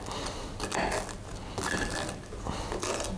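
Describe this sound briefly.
Knife and fork scraping and clinking against a ceramic plate in irregular strokes while cutting through an oven-burnt pizza.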